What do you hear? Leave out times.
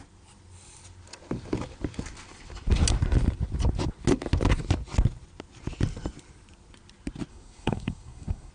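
Irregular clicks and metal knocks as the hinge linkage and micro switches of a steel helmet faceplate are worked by hand.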